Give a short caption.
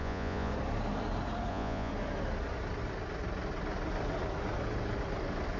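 Cummins N14 six-cylinder marine diesel engine running steadily and loud in the boat's engine room, on a test run after its injection pump elements and injectors were replaced.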